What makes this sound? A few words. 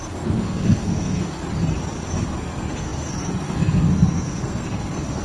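insect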